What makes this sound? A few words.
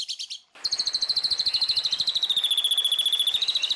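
songbird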